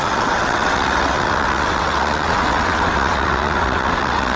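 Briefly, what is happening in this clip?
Steady road traffic noise.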